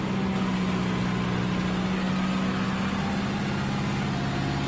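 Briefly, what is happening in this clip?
Kubota MU5501's four-cylinder diesel engine running steadily under heavy load as it pulls an 8 ft rotary seeder through hard ground, heard from the driver's seat. The engine note holds even, without dropping revs.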